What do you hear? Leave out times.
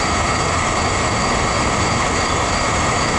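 Steady insect chorus in late-summer woods: a constant high drone with a regular, evenly spaced high pulsing call running through it.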